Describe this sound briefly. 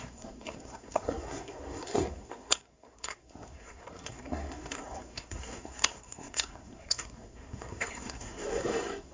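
Close-miked, wet chewing and lip smacking of pork curry and rice, a steady run of irregular sticky clicks.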